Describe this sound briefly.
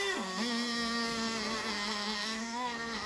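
Kyosho Jetstream 1000 RC boat's GT32 marine nitro engine running on the water at a steady part-throttle pitch.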